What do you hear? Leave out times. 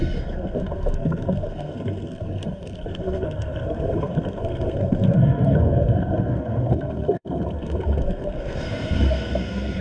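Scuba regulator breathing heard underwater: exhaled bubbles rising in a low bubbling rumble that swells and fades, and four short hisses as the diver inhales through the demand valve.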